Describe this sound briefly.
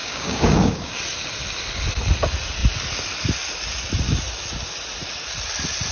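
Whole bluegill frying on hot cast iron.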